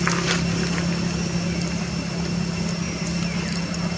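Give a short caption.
Steady low hum of a motor running in the background.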